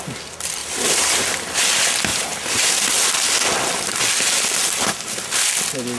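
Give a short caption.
Footsteps pushing through dry leaf litter and woody undergrowth.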